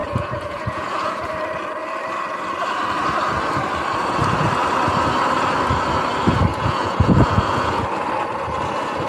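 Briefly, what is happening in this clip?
Sur-Ron X electric dirt bike riding over grass: the motor's whine rises and falls in pitch with speed over the rumble of the tyres and suspension.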